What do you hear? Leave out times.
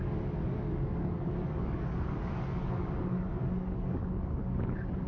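Steady riding noise from an e-bike ride: wind and road rumble on the microphone, with a steady low hum.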